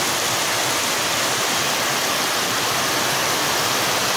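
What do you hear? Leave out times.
Heavy rain pouring down, a steady dense hiss.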